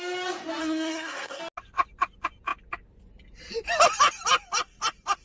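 A steady pitched drone for about two seconds, then a man laughing: first quick, rhythmic giggles, then loud, hearty bursts of laughter.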